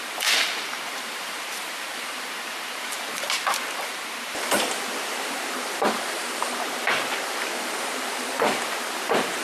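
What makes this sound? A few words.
knocking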